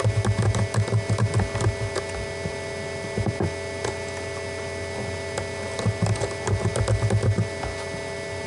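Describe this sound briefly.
Typing on a computer keyboard: a quick run of keystrokes as a username is entered, a short pause with a couple of keystrokes.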